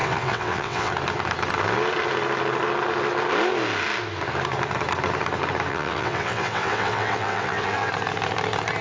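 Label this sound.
truck engine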